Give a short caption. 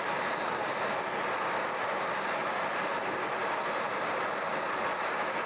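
Small butane brazing torch burning with a steady, loud hiss as its flame heats the aluminium panel of a refrigerator freezer box for brazing.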